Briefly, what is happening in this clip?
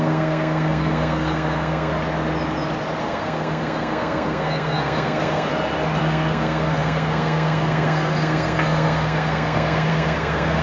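Diesel engine of a laden inland motor cargo ship running steadily as the vessel passes at slow speed.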